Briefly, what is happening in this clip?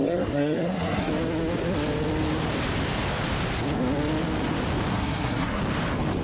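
Two-stroke KTM 150SX motocross bike engine revving up and dropping off again and again, its pitch climbing with each burst of throttle and falling back between them.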